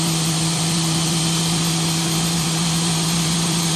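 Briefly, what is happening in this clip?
Airliner jet engine being air-started from a ground air cart.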